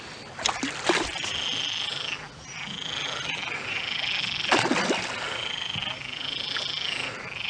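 Frogs croaking in a repeated chorus, roughly one short rising-and-falling call a second. A few short, sharp noises come about half a second in and again around four and a half seconds in.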